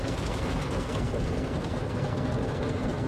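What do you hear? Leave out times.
Car wash machinery heard from inside the car's cabin: a loud, steady rumble with a fast flutter.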